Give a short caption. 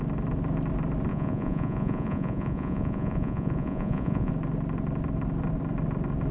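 Motorboat engine running steadily under way, at an unchanging pitch and level.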